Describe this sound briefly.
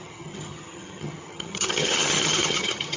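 Sewing machine stitching in two runs.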